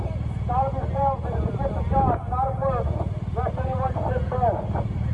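Motorcade vehicles driving past with a steady low engine and road noise, under people talking nearby.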